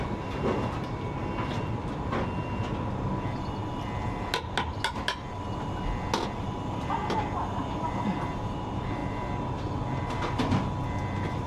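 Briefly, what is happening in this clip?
Kitchen clatter of utensils or cookware being knocked and set down.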